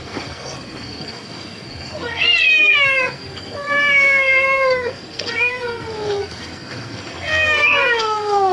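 Cat meowing repeatedly: four long meows, each sliding down in pitch, spaced a second or so apart.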